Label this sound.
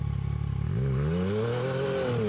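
motorcycle engine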